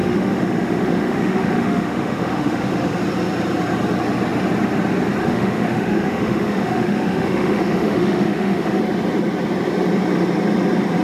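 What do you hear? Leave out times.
Arion Lightning light-sport airplane's piston engine and propeller droning steadily in cruise flight, heard from inside the cockpit.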